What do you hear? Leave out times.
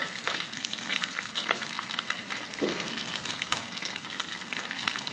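Hot oil sizzling and crackling in a small camping frying pan over a butane canister stove.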